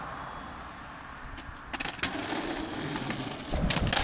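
A faint steady outdoor hiss, then skateboard sounds on concrete: a few clacks, then wheels rolling with a rumble from just under three and a half seconds in, and a loud sharp clack of the board shortly after.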